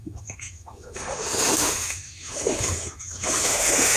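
Pond water splashing and sloshing around people wading waist-deep and working a fishing net, in two swells: one starting about a second in and a louder one near the end.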